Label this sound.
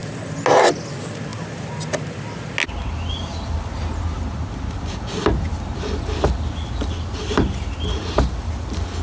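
tools and metal parts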